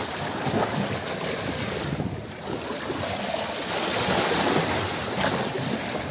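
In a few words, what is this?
water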